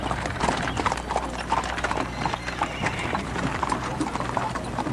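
Horses' hooves clip-clopping on the road, many irregular, overlapping strikes from more than one horse.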